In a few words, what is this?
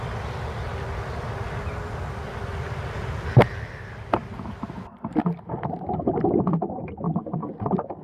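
water sloshing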